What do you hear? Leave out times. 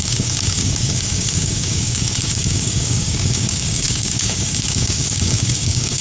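Wood fire burning in a fireplace: damp logs give off a steady hiss, with frequent sharp crackles and pops over a low steady rumble.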